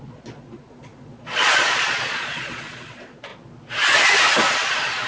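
Stanley corded jigsaw triggered twice, running briefly each time and winding down as the trigger is released, with a click near the end. The jigsaw runs on the wall outlet, showing the outlet is live.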